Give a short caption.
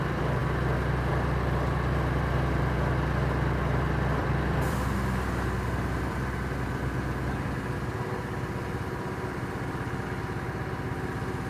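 Crane engine running steadily.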